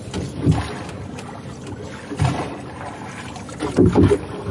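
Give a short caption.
Paddles stroking through calm water.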